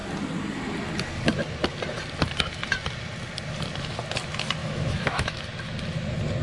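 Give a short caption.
A plastic portable toilet being handled and set in place.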